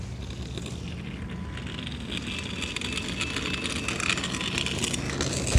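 Small wheels rolling on pavement, a hiss that grows steadily louder, then heavy rumbling bursts of wind and handling on the microphone near the end.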